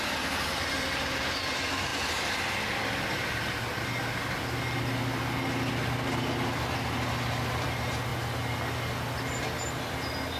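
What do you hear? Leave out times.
Amtrak passenger train moving along the track.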